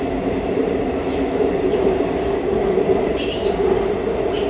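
Seoul Metro Line 3 subway train running through a tunnel, heard from inside the car: a steady hum of the motors over the rumble of the running gear.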